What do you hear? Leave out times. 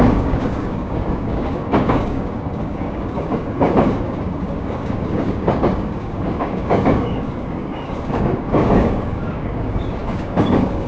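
Running noise inside a JR East E127 series electric train's motor car with Toyo GTO-VVVF traction gear.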